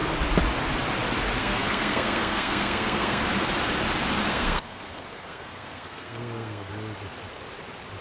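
Stream water rushing over rocks and small cascades, a steady hiss. About four and a half seconds in it cuts abruptly to a quieter, more distant water sound, and it jumps back to the louder rush just before the end.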